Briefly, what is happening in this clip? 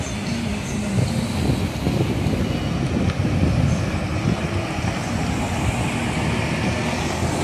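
Busy roundabout traffic: cars and pickup trucks driving past close by, with a steady rumble of engines and tyres.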